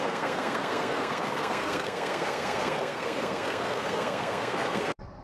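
A rocky creek rushing and splashing over rocks in a small cascade: a loud, steady rush of water that cuts off abruptly about four and a half seconds in, giving way to a much quieter background with a faint low hum.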